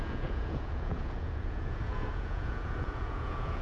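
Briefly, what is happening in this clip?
Road and traffic noise from a motor scooter riding in city traffic: a steady low rumble.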